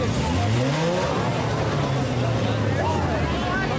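Four-cylinder enduro race car engine revving up, its pitch rising for about a second and then holding steady for a couple of seconds, with people talking nearby.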